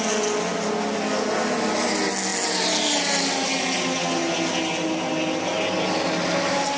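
Several racing car engines running hard as the cars pass along a circuit straight. Their overlapping engine notes drift lower in pitch as the cars go by.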